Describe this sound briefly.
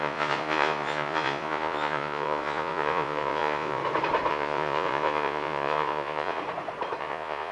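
A train passing by.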